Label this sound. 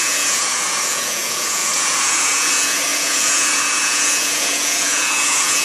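hair dryer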